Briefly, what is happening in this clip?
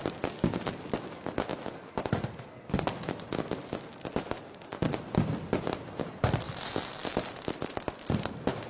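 Fireworks going off in a dense, irregular barrage of sharp bangs and pops.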